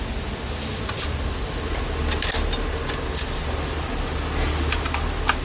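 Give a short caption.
Scattered sharp clicks and taps from handling the Technics SL-5 turntable's controls while switching it from 45 to 33 1/3 rpm.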